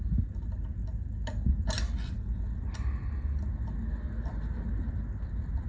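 Screwdriver working on the metal presser-foot screws of an industrial sewing machine: a few scattered light metal ticks, the loudest about one and a half seconds in, and a soft scrape around the middle as the screw is turned, over a low steady hum.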